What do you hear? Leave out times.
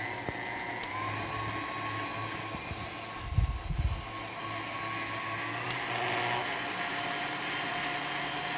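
KitchenAid Artisan stand mixer running at low speed, its balloon whisk beating a soft cream-cheese mixture in a glass bowl.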